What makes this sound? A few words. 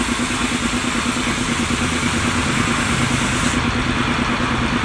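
paint sprayer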